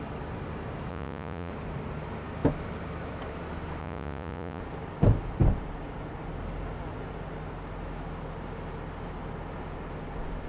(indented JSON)
{
  "title": "neoscenes: Lobos overlook parking lot",
  "date": "2011-08-24 10:15:00",
  "latitude": "37.49",
  "longitude": "-106.80",
  "altitude": "3581",
  "timezone": "America/Denver"
}